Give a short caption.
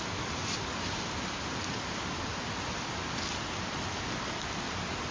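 Steady rush of a large waterfall's falling water, with a few faint clicks over it.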